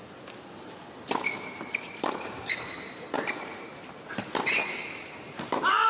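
Tennis rally on a hard court: a racket strikes the ball five times, about a second apart, with short sneaker squeaks on the court between shots. Before the first strike there is only a faint crowd hush.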